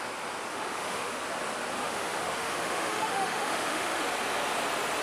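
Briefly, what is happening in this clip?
Steady road-traffic and city-bus noise from a Mercedes-Benz Citaro bus and passing traffic, with indistinct voices in the background.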